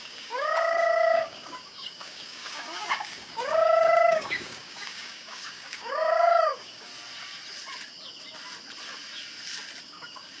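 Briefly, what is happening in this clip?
Free-range chickens being fed.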